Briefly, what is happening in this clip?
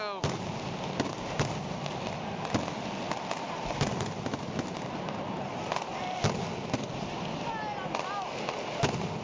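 Dense, continuous fireworks barrage.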